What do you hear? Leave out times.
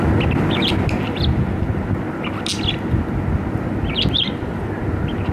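Budgerigar chirping and warbling in short, scattered high bursts, with a few sharp clicks, over a steady low background noise.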